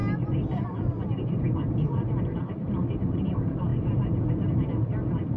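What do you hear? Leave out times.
Steady road and engine noise inside a moving car's cabin, with faint, indistinct talk over it.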